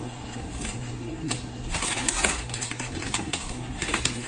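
Packing paper and padding rustling and crinkling as they are pulled out of a cardboard shipping box, a patter of crackles that grows busier about two seconds in, over a steady low hum.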